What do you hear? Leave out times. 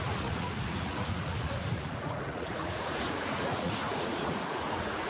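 Small sea waves breaking and washing up a sandy beach.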